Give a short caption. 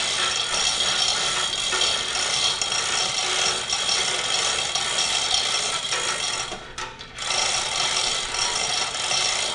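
Manual chain hoist being hauled by hand, its chain clattering and ratchet clicking steadily as it lifts a cast-iron stoker engine, with a few brief pauses between pulls.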